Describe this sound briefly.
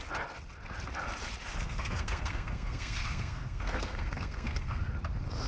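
Mountain bike descending a dirt trail at speed: wind buffeting the rider's camera microphone, with tyres on dirt and the knocks and rattles of the bike over rough ground.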